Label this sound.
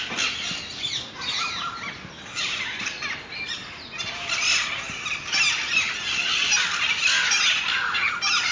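parrot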